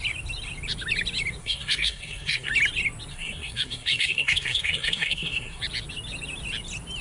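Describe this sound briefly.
Sooty-headed bulbul (kutilang) calls.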